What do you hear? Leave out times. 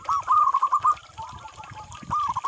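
Zebra doves (perkutut) cooing.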